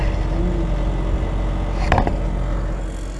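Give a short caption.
Convection oven fan running with a steady low hum, with sharp metal clinks and clatter as the oven rack and baking tray are handled.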